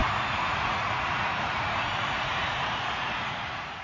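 An acoustic guitar stops just after the start, then audience applause, a steady even clapping that fades out near the end.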